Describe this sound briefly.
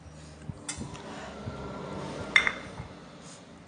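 Metal cutlery clinking and tapping against a dish: a few light knocks.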